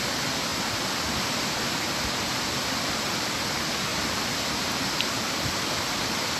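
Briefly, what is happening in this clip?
Steady rushing of a creek.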